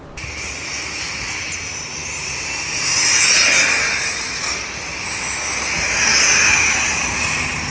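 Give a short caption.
1/10-scale electric RC touring cars driving laps on a track: a high motor whine that rises and falls in pitch.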